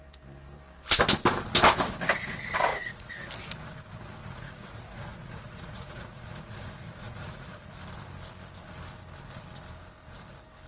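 Synchrome Beyblade spinning tops with metal wheels clashing in a plastic Beyblade stadium. A flurry of sharp clacking hits comes about a second in, with a brief ringing, then the steady whir and light rattle of the tops spinning across the stadium floor.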